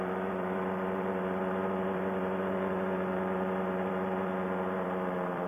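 Fresh Breeze Monster paramotor's two-stroke engine running steadily at flight power, its pitch easing slightly lower near the end. The pilot finds it running worse than before with the 160 carburetor jet back in.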